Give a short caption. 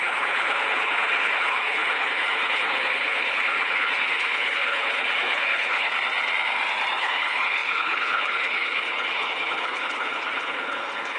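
Model intermodal train of double-stack container cars rolling along the track, a steady whirring, rattling run of wheels on rail.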